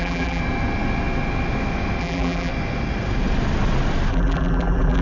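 Steady engine noise like an aircraft or helicopter in flight, with faint steady tones in it. About three seconds in it grows a little louder and a faint high whine joins.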